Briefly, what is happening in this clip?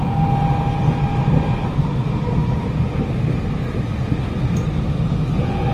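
Onboard a KNS C751B metro train in motion: a strong whine from the traction motors, several pitched tones at once, over a steady rumble of wheels on track.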